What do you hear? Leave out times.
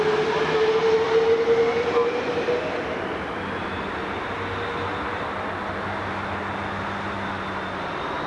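Boeing 747-400's four Rolls-Royce RB211 turbofans at takeoff thrust during the takeoff roll: a loud jet roar with a fan whine rising in pitch.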